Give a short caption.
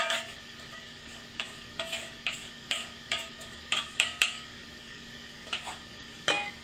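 Wooden spatula scraping cooked vegetables out of a cast iron skillet into a stainless steel mixing bowl.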